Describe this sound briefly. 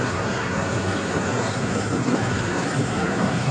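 Caterpillar crawler bulldozer's diesel engine running steadily as it works, a low drone with a thin high whine above it that wavers up and down.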